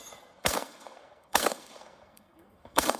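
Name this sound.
pistol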